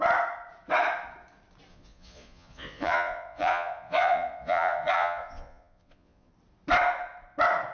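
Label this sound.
dog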